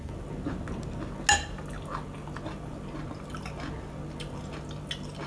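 Eating from a plate: a fork clinks sharply on the plate once, about one and a half seconds in, among soft chewing and small clicks, over a low steady hum.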